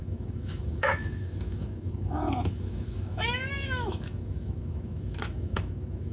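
A domestic cat meows: a short call about two seconds in, then a longer meow that rises and falls in pitch. Sharp clicks come about half a second in, the loudest sound here, and twice near the end.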